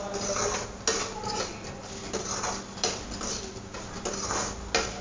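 Metal spatula scraping and knocking around a kadhai, stirring and roasting spiced onion masala: irregular scrapes and clinks, with a brief squeaky ringing tone near the start.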